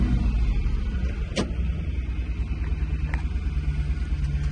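A 1970 Dodge D500 dump truck's engine running steadily with a low rumble. A sharp click comes about one and a half seconds in, and a fainter one a little later.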